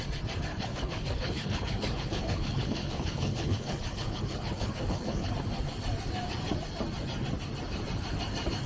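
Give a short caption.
A narrow-gauge steam train's passenger coaches running along the track, heard from an open coach window: a loud, steady rumble of wheels on rail mixed with wind on the microphone.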